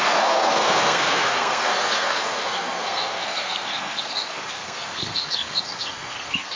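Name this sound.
birds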